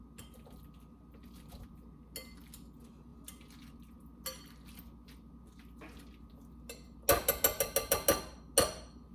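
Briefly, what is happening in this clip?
Hand potato masher mashing chickpeas in a glass mixing bowl, clinking against the glass.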